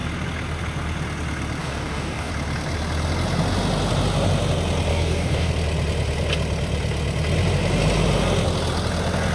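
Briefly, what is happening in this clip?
1997 Jeep Cherokee XJ's 2.5 four-cylinder turbo diesel engine running at low revs as the Jeep crawls over muddy ground.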